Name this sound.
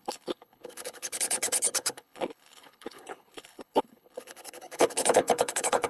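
brushing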